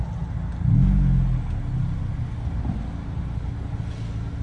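2022 Honda Civic Si's turbocharged 1.5-litre four-cylinder idling through its exhaust, with one short throttle blip about half a second in that rises and falls back to idle.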